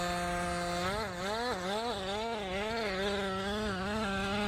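Gas two-stroke engine of a 1/5-scale Kraken VEKTA RC trophy truck with a tuned pipe. It holds a steady high note, then from about a second in its revs rise and fall about twice a second.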